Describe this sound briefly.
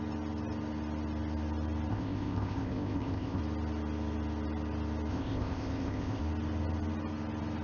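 Excavator's diesel engine running steadily while the machine lifts and swings a steel trench box: a low rumble with a steady hum.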